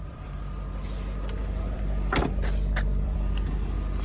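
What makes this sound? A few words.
car engine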